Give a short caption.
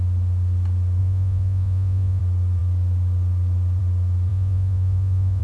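A steady low hum: one constant deep tone with fainter, higher steady tones above it, unchanging throughout.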